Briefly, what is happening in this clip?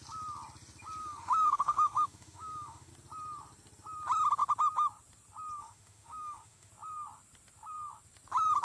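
Zebra dove (merbok) cooing in rapid runs of short, clipped notes.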